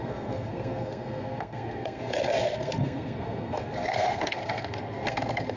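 Ice cubes scooped and dropped into plastic cups, clattering in three short bursts, with a few sharp clicks of ice and scoop against the cups before them.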